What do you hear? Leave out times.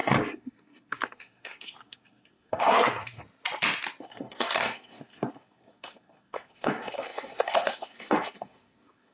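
Plastic shrink wrap being torn and crumpled off a sealed trading card box as the box is opened, in irregular bursts of crinkling and tearing with pauses between.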